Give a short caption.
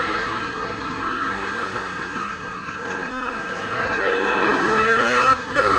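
KTM EXC 300 two-stroke dirt-bike engine under hard riding on board the bike, its pitch climbing on acceleration and falling off into corners over and over, with a few short breaks in the sound.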